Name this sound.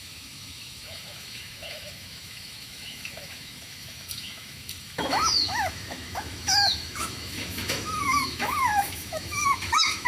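puppy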